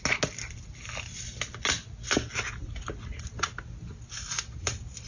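A flexible silicone mould being bent and peeled as melted-crayon bear shapes are popped out of it: scattered sharp clicks and crackles, the loudest two about one and a half seconds in, half a second apart.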